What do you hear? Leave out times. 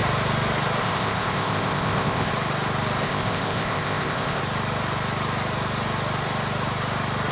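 Homemade sawmill's small engine running at a constant speed, with a steady high-pitched whine above it.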